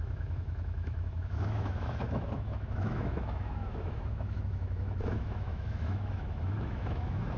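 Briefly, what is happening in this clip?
ATV engine running as it is ridden, its pitch rising and falling with the throttle.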